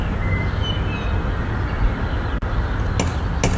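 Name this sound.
door knocker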